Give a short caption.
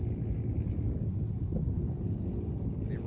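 Several cars' engines running and pulling away, with a low wind rumble on the microphone.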